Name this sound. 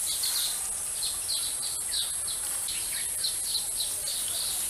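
rooster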